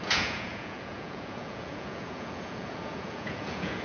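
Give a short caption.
Shinkansen automatic couplers of a Komachi and a Hayabusa trainset meeting and locking.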